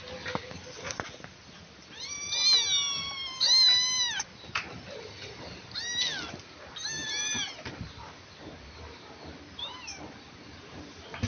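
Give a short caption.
Black kitten meowing, about five high calls that each rise and fall in pitch.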